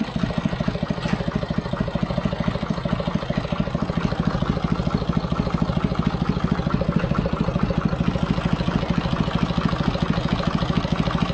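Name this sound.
tractor engine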